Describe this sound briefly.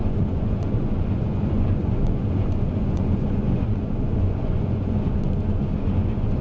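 Case IH combine harvester running steadily while cutting wheat, its diesel engine and threshing machinery heard from inside the cab as a continuous low drone.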